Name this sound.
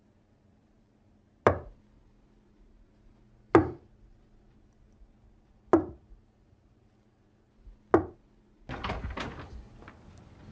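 knocking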